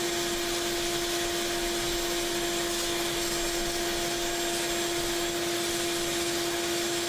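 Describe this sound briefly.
Vacuum cleaner running with a steady motor whine, its crevice nozzle scraping and sucking unevenly across a dusty foam air filter pad.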